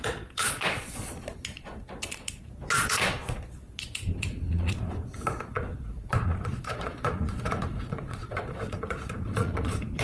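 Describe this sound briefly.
Irregular small clicks and taps of a hand screwdriver and its Torx bits being handled and worked on the chassis screws inside a speaker's plastic housing.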